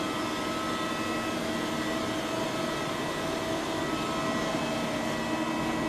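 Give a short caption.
Steady hum and whir of running machinery in a factory hall.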